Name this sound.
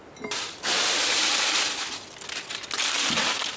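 dry leaves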